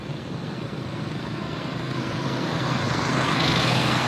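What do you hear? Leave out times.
Motorcycles riding past on the street.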